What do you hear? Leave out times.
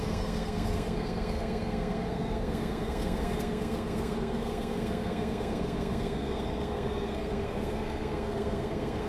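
Neoplan N4516 Centroliner Evolution bus engine running at a steady, unchanging pitch, heard from inside the passenger cabin.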